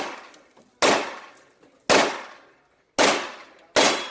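Five pistol shots fired at a slow, deliberate pace, roughly a second apart, the last two a little closer together, each with a short ringing decay.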